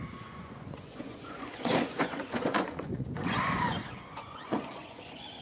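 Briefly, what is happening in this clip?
Brushless electric motor of a 1/10 radio-controlled rally car whining as the car drives past close by, its tyres spinning through snow.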